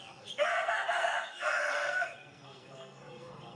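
A rooster crowing once, starting about half a second in and lasting under two seconds, in two parts with a short break between them.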